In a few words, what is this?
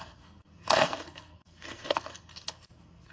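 ice cubes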